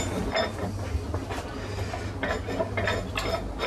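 Steel vice lead screw being turned by hand into a freshly cut Acme-threaded nut: irregular metallic clicks and ticks as the threads engage, coming closer together near the end.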